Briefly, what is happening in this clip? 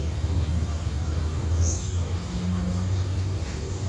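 Young zebra dove fluttering its wings and knocking about in its bamboo cage as it is fed from a cloth through the bars, with scattered light clicks.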